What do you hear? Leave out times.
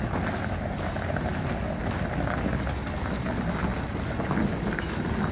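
Bus riding along, heard from inside: a steady low engine and road rumble, with light rattles now and then.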